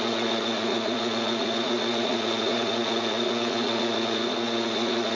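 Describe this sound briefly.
Metal lathe (Precision Matthews PM1236T) running steadily with a hum, turning a titanium ring blank.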